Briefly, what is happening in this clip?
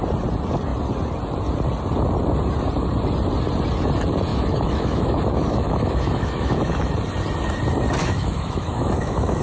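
Wind rushing over the microphone of a moving motor scooter, a steady low buffeting with the ride's road and engine noise mixed in underneath.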